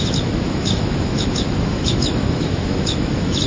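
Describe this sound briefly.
Tree swallows chirping.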